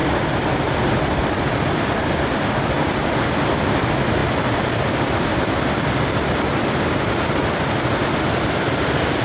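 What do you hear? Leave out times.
Ocean surf: a steady rushing hiss of breaking waves.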